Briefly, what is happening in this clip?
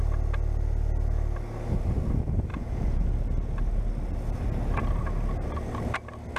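Brand-new 2021 Carrier Comfort Series heat pump outdoor unit running in heat mode: a steady low hum.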